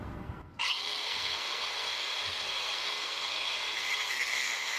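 Handheld grinder spinning up sharply about half a second in, then running on at a steady high-pitched whine.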